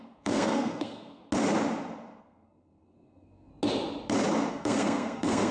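Heavy hammer striking a steel hole punch, metal on metal, driving it through thick upholstery fabric onto a brass bar with a book beneath. Seven blows, each ringing briefly: three about a second apart, a pause of about two seconds, then four quicker ones. The thick fabric takes several blows before the punch cuts through.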